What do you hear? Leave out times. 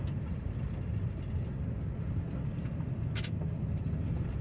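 Lorry on the move: a steady low rumble of diesel engine and tyre noise, with a few brief sharp clicks or knocks scattered at irregular moments.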